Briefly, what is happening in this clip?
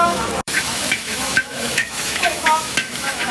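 Noodles and bean sprouts sizzling in a large black wok as a metal spatula stirs and tosses them, with frequent sharp scrapes and clanks of the spatula on the wok.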